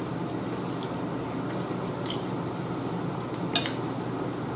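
A fork clicking lightly against a bowl of food a few times, the sharpest click a little under four seconds in, over a steady low background hum.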